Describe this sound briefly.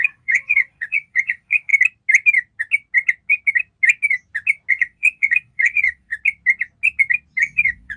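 Yellow-vented bulbul singing a long, unbroken 'ropel' run.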